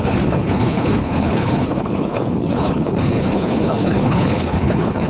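New Holland 3600-2 tractor's diesel engine running steadily as it drives, with wind buffeting the microphone.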